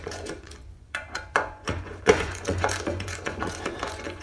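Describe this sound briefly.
Socket ratchet wrench clicking in short runs as 1/2-inch nuts are worked loose on a drum-brake backing plate.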